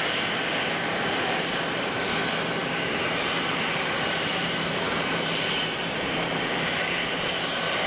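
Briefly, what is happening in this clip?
Airbus A340-300's four CFM56 turbofan engines running at low taxi power: a steady jet noise with a high whine.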